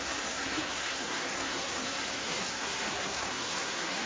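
Steady, even rushing noise, with no distinct events or calls standing out.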